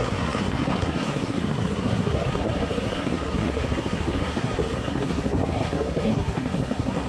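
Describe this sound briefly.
Single-cylinder engine of a Cambodian walking tractor (kou yun) running steadily with a rapid, even thudding as it pulls a trailer over a rough dirt track.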